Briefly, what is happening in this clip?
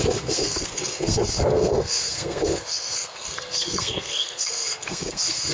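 Hand pump being worked in repeated strokes to raise a telescopic camera mast.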